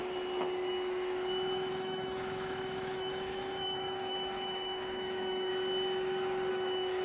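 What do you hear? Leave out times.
Trifo Lucy robot vacuum cleaner running while it cleans: a steady motor hum with thin high whines and a rushing hiss from its suction.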